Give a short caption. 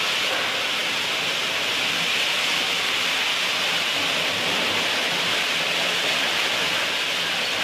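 Steady hissing machinery noise with a faint low hum underneath, even throughout, from the block presses and their drive running.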